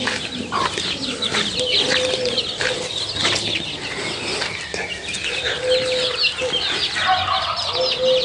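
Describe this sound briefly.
Domestic chicks peeping: a busy stream of short, high cheeps.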